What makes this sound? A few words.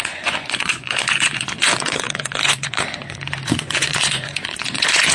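foil wrapper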